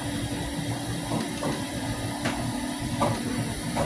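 Bambu Lab 3D printer running: a steady fan hum with a constant low tone, broken by a few short whirs as the print head moves.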